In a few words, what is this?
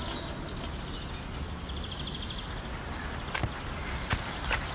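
knock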